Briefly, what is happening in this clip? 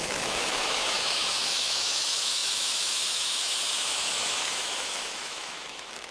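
Nico Bonsai silver fountain, a small ground firework, spraying sparks with a steady hiss.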